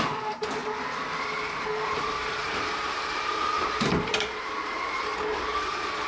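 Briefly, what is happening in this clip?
HomeHero robot vacuum running on a tiled floor: a steady motor hum with a faintly wavering whine, broken by a few sharp knocks as its bumper strikes the wall. It is low on charge and hunting for its charging base.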